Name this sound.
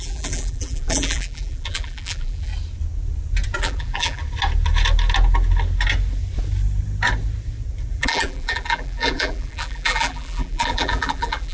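hand tools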